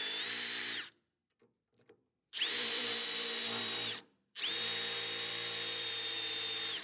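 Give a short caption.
Cordless drill boring out spot welds along the sheet-steel seam of a Porsche 914 fender, run in stops and starts.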